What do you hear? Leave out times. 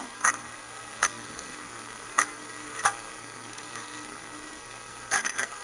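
Sharp, irregular clicks and knocks, about a dozen, from a trolley jack and its handle being worked at a four-wheel-drive truck's wheel, over a steady hiss.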